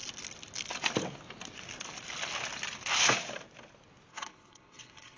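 Hands patting and rubbing dry seasoning rub into a rack of raw pork ribs on aluminum foil, with scattered crinkling crackles and one sharp knock about three seconds in.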